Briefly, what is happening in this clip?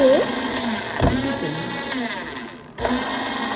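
Sharp Healsio juicepresso slow juicer running as it presses mandarin oranges.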